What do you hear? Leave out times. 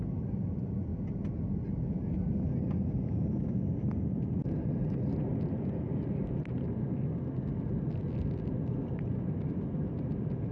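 Jet airliner's engines at take-off thrust, heard from inside the cabin during the take-off roll and lift-off.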